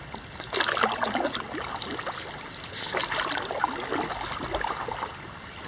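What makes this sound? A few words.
paddle splashing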